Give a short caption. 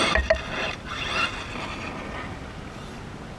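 Brushless electric RC monster truck (Traxxas E-Revo on a Mamba system) on asphalt.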